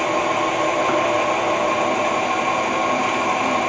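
KitchenAid stand mixer's motor running steadily, turned up in speed, driving its meat grinder attachment as pork is pushed through the grinder. A constant, even hum with no change in pitch.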